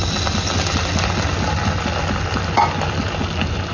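Water poured into a hot non-stick kadai, sizzling and bubbling steadily as it hits the hot pan. A single sharp tick is heard a little under three seconds in.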